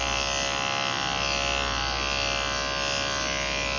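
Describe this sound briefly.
Electric dog-grooming clippers running steadily with a buzzing hum as they trim a West Highland White Terrier's coat.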